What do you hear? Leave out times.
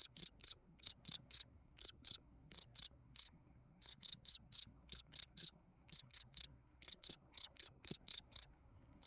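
European field crickets chirping.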